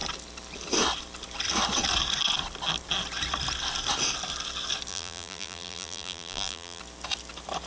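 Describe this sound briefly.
Underwater: a faint, steady crackle of scattered clicks.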